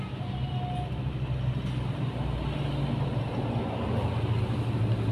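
A running engine's steady low hum, like a motor vehicle, growing a little louder toward the end.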